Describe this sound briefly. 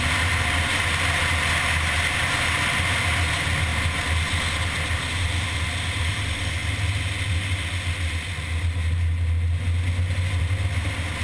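Mini being driven at speed on a winding road, with engine, tyre and wind noise mixing into a steady rush.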